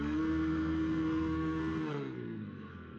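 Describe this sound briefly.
Hero Splendor BS6 motorcycle's single-cylinder four-stroke engine, stock air filter fitted, being revved by hand on the throttle.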